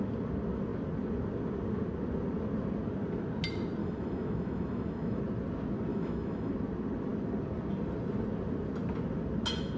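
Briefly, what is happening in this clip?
Propane gas forge burner running with a steady roar.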